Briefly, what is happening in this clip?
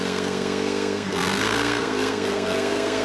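Honda TRX400EX ATV's single-cylinder four-stroke engine revving high and steady as its rear masonry cutting-disc wheels spin in loose gravel.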